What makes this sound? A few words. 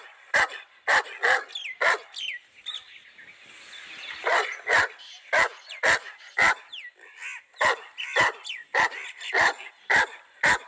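dog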